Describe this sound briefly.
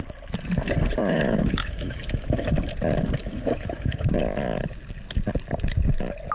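Underwater sound picked up by a submerged action camera: water movement and gurgling bubbles over a low rumble, with many scattered sharp clicks and knocks.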